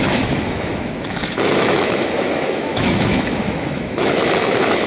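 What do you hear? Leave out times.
Professional aerial fireworks display in a dense, continuous barrage.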